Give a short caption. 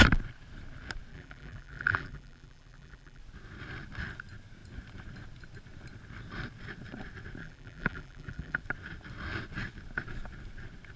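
Spinning reel on a fishing rod being wound in short spells.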